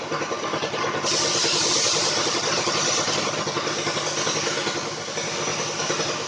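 A small motor running steadily with a rapid, even pulse, and a hiss above it that gets brighter about a second in.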